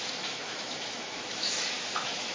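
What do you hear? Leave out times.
Hot medicinal oil mixture sizzling steadily in a pot on the heat as a herbal rubbing ointment is cooked.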